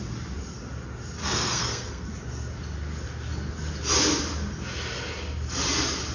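Three short, forceful breaths pushed out through the nose, one with each one-arm kettlebell snatch, over a steady low hum.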